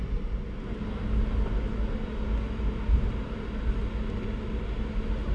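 Cabin noise inside a Boeing 717-200 taxiing after landing: the steady drone of its rear-mounted Rolls-Royce BR715 turbofans at low power over a low rumble, with a steady hum.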